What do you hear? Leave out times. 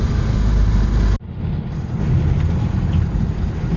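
Motorcycle engine of a tricycle running while riding in its sidecar, with steady wind and road noise.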